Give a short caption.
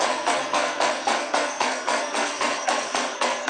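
High-speed mechanical punch press running continuously.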